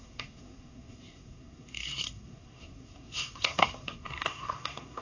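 Gloved hands handling a plastic trackball mouse as it is picked up and turned over: faint brushing, with a few light clicks and taps of the plastic shell. There is a short brush of noise about one and a half seconds in and a cluster of small clicks and rustles in the second half.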